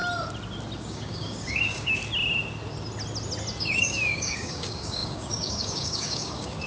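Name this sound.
rooster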